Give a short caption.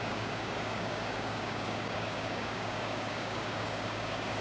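Steady rushing noise of a waterfall cascading down rock ledges, with a faint low hum underneath.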